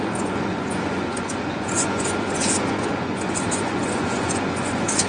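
Hands working a small piece of gum paste, making faint scattered rustles and light ticks over a steady low room hum.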